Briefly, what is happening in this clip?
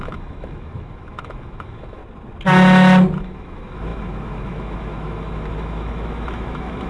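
Vehicle horn sounding very loudly.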